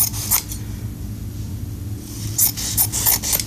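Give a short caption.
Sewing scissors snipping through a stack of four layers of fabric along a traced pattern line, in quick runs of short cuts with pauses between.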